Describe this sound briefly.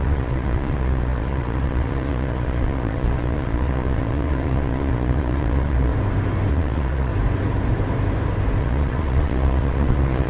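Steady road and engine noise of a car driving on a highway, a continuous low rumble with a faint steady hum over it.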